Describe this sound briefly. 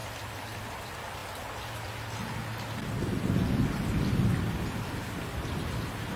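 Steady rain falling.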